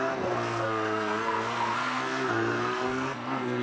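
Small car's engine revving hard, its pitch rising and falling continuously as it is driven around a tight course, with tyres squealing through the turns.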